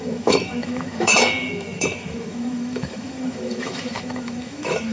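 Chunks of vegetable dropped by hand into a stainless steel mixer-grinder jar: a few clinks, the loudest about a second in with a short metallic ring, over a steady low hum.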